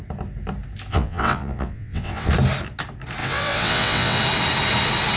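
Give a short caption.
Scattered clicks and knocks of a dryer outlet and screws being handled against a plastic electrical box.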